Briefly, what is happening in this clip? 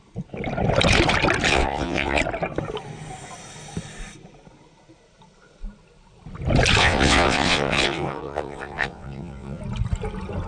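Scuba diver breathing through a regulator underwater.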